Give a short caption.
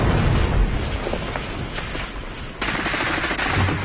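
Battle sound of dense rifle and machine-gun fire mixed with blasts, coming in three sudden waves.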